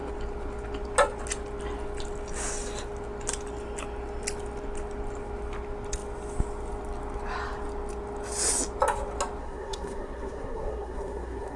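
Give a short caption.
Mukbang eating sounds: a metal spoon and ladle clinking and scraping against a stainless steel pot and bowl, with several short slurps of stew. A steady low hum runs underneath.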